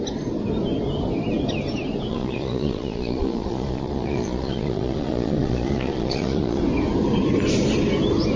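Steady low outdoor rushing noise, with faint bird chirps over it.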